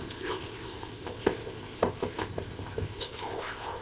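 Sliced onions sizzling as they fry in hot oil in a pot while a spatula stirs them. About six sharp clicks of the spatula against the pot are spread through the sizzle.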